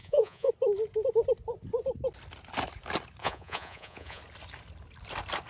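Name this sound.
animal call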